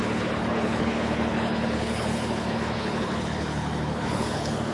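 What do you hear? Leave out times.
Steady low engine hum.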